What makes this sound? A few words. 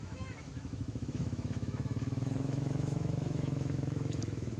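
engine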